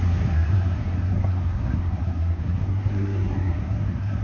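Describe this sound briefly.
Auto-rickshaw's small engine running steadily with road noise, heard from the passenger cabin as it rides through city traffic: a constant low drone with no pauses.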